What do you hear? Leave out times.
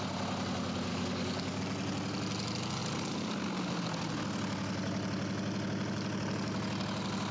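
PZL-104 Wilga tow plane's nine-cylinder radial engine running on the ground at low revs with the propeller turning.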